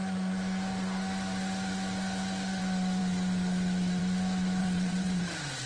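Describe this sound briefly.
Üstün Karlı band sawmill running as its band blade cuts through a large walnut log, a loud steady hum.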